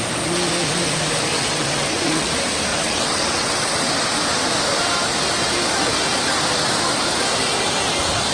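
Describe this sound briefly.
An about 180-foot waterfall, the water rushing steadily down onto the rocks, heard from close by at its foot as a loud, even roar.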